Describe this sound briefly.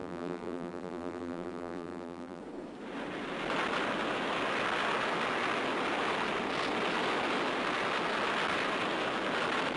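A steady rushing noise, like surf or a strong wind, standing for the sound of the advancing lava flow and eruption of Mount Vesuvius.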